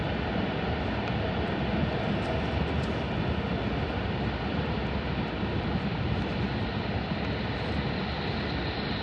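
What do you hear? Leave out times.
Cabin running noise of an E5 series Shinkansen at speed.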